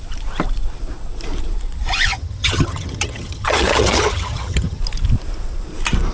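A hooked longnose gar thrashing at the surface beside a kayak, with one loud splash about three and a half seconds in. Light knocks of gear against the kayak come and go around it.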